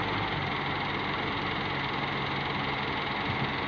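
Diesel engines of a wheeled excavator and a tractor running steadily, a constant engine hum with a low steady tone.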